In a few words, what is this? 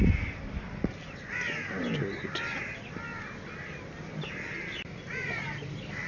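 crow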